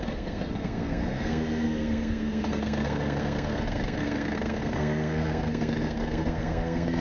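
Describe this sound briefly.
Racing-tuned two-stroke Vespa scooter engine under way, its pitch climbing and dropping several times as it is revved through the gears and eased off.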